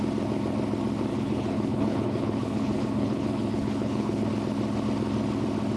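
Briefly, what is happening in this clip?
Lake excursion boat's engine running steadily, a low even drone with a constant hum.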